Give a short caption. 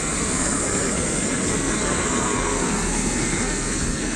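Steady road traffic noise, with a car driving past.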